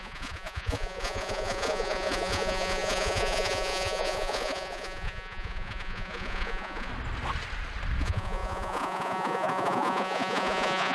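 An Audi hatchback driving on a test track: steady tyre and engine noise with some rumble, growing louder near the end as the car comes toward the microphone.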